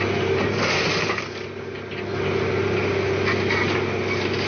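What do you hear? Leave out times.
Heavy machine engine running steadily under load as a grapple handles scrap metal, with occasional clanks and crunches of metal.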